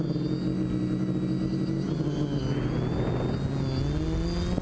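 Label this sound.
quadcopter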